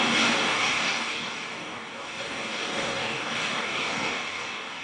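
Sea waves washing onto a beach: a steady rush of surf that swells twice and fades away near the end.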